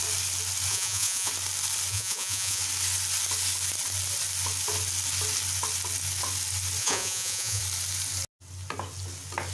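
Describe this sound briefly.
Chopped onion and green capsicum sizzling in hot oil in a non-stick kadai over a high gas flame, while a wooden spatula stirs and scrapes the pan.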